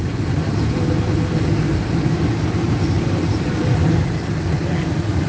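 Steady low rumble of a car's engine and tyres on the road, heard from inside the cabin while driving at speed.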